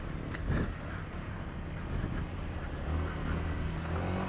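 Yamaha motocross dirt bike engine running under load on the trail, with a couple of sharp knocks in the first second. About three seconds in, the engine settles into a steady, even pitch.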